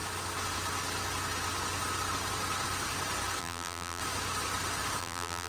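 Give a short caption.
Jeep Grand Cherokee 3.6-litre Pentastar V6 idling steadily at operating temperature. The engine is kept running for the transmission fluid-level check.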